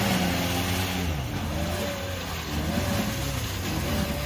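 Jeep Wrangler's engine revving hard as it churns through deep swamp mud, the revs rising and falling several times.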